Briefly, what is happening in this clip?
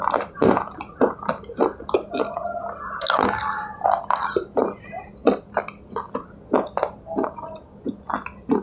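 A person chewing a hard, crunchy bar: irregular crunches and mouth clicks.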